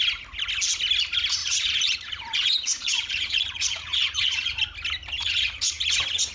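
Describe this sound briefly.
A flock of budgerigars chattering without pause: many overlapping chirps and warbles with short squawks.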